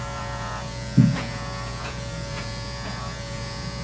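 Andis 5-speed electric dog clipper running with a steady buzz as it shaves through a thick double coat. A short thump about a second in.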